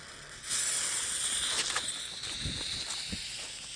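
Firecracker fuse catching after being lit, then hissing and sputtering steadily, slowly fading. A couple of dull low thuds sound partway through.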